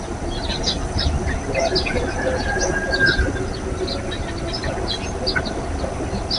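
Small birds chirping: many short, high chirps scattered throughout over a quiet outdoor background.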